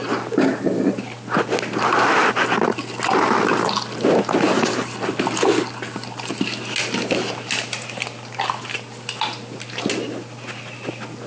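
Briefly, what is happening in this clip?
A dog wolfing down its food from a metal bowl: irregular runs of crunching and chewing, in several louder spells with quieter gaps between.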